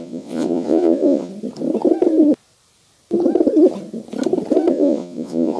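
Feral pigeon (rock dove) cooing: a run of low, wavering coos lasting about three seconds, then after a short pause the same run again.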